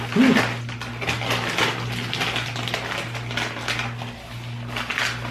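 Snack bag of kettle corn crinkling and rustling as a hand reaches in for a handful of popcorn, making many small crackles, over a steady low hum.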